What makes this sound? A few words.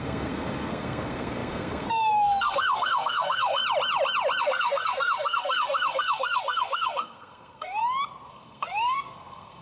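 siren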